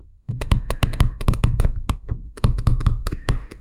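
A pen or stylus tapping and clicking on a tablet screen while handwriting a word, in rapid, irregular clicks.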